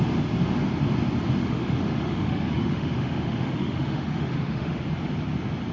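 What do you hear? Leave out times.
Freight train of tank wagons rolling away along the track: a low, steady rumble of wheels on rail that slowly fades.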